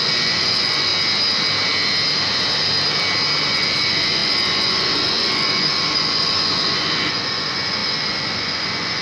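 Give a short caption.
Electric motors driving the chiller plant's chilled-water pumps, running.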